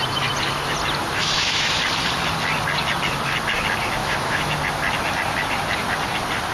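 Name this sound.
duck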